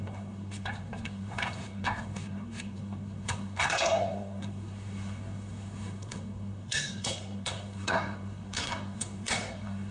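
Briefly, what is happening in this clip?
Ratchet wrench ticking and metal parts clinking as a generator airbox backplate is bolted onto the engine.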